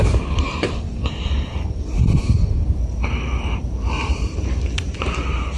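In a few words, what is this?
footsteps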